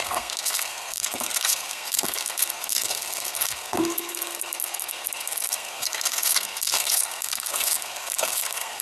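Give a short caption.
Handheld paper circle punch cutting circles out of brown paper, clicking again and again, with paper rustling and sliding between strokes. Several louder snaps have a short ring.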